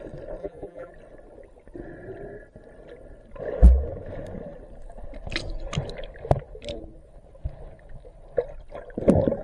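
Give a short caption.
Muffled underwater sloshing and gurgling picked up by a waterproof action camera held below the surface.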